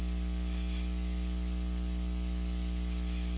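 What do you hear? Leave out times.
Steady electrical mains hum with its overtones and a faint hiss underneath.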